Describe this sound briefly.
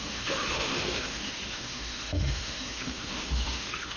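Kitchen tap running steadily onto parboiled beef brisket in a stainless steel bowl as it is rinsed by hand to wash off the scum from blanching.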